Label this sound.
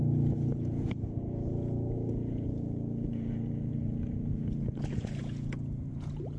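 boat engine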